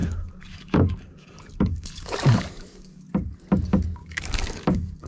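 Sharp knocks against a plastic kayak hull, the loudest about a second in, with two short bursts of splashing as a hooked ladyfish fights on a spinning rod.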